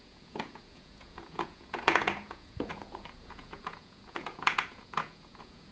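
Irregular light taps and clicks of plasticine sticks being picked up, set down and slid on a wooden tabletop, with busier clusters about one and a half and four and a half seconds in.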